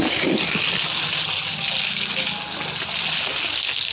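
Water running from a garden hose and splashing across a concrete yard: a steady hiss, with two short dull bumps right at the start.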